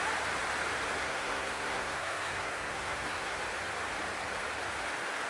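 Steady heavy rain, an even unbroken hiss with no letup.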